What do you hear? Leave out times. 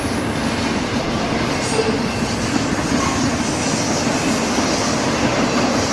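Freight train cars rolling past on the rails, a steady rumble of wheels on track.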